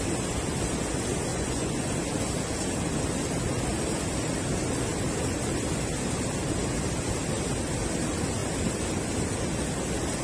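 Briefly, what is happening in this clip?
Steady rush of river water pouring over a low concrete weir.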